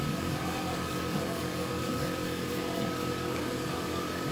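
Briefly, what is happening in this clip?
Wood lathe running steadily with a constant whine, sandpaper held against the spinning pen blank and hissing on it.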